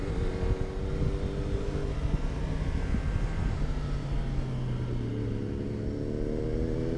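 Kawasaki Ninja 1000's inline-four engine running under way with wind rushing past, its pitch dropping as the throttle eases in the middle and rising again near the end as it pulls on.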